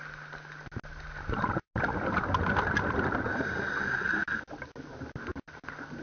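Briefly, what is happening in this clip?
Underwater recording: a steady hum under scattered clicks.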